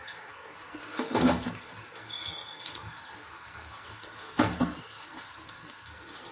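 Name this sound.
ladle and pot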